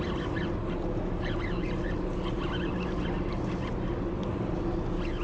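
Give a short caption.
Steady low drone of the party boat's engine, with short high-pitched sounds scattered over it.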